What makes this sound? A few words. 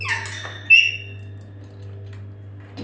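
lorikeet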